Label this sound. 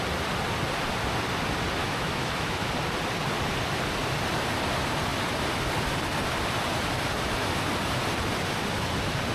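waterfall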